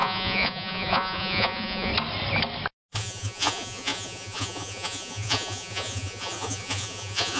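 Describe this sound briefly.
Single-motor inchworm robot's small electric motor running steadily.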